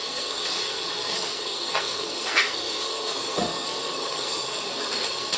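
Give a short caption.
Pot of beef broth simmering: a steady hiss with a handful of short bubbling pops scattered through it.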